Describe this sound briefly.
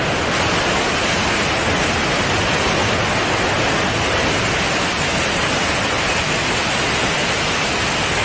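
Loud, steady rush of airflow over a camera mounted under the wing of a C42 ultralight aircraft climbing out after takeoff, an even hiss with no distinct engine tone standing out.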